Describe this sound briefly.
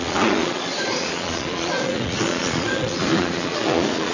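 Several 1/10-scale electric RC short-course trucks racing together, their motors whining up and down in pitch as they accelerate and brake.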